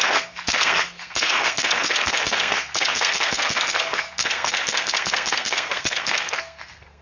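Rapid semi-automatic fire from an AR-15 running a CMMG .22LR conversion kit: a long, fast string of .22 rimfire shots that stops about six and a half seconds in.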